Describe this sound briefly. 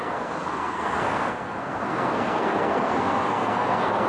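Road traffic noise.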